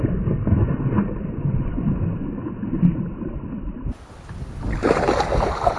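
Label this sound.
fish splashing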